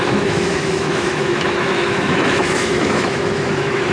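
Cabin noise of a Jeep Wrangler 4xe plug-in hybrid creeping along a rough dirt trail in electric mode with its petrol engine off. Tyre and suspension rumble runs under a steady hum, with a few small knocks and rattles over the bumps.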